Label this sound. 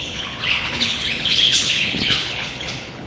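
bird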